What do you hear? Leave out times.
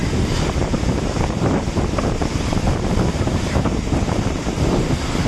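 Wind buffeting the microphone in a steady rumble, with the wash of sea surf beneath it.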